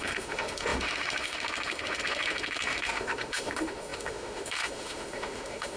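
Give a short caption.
Madeleine batter whisked by hand with a silicone-coated whisk in a glass bowl: faint wet swishing and slapping in spells, with a few sharp clicks of the whisk against the bowl.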